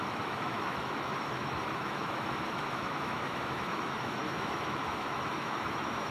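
Water pouring over a small concrete weir: a steady rushing noise.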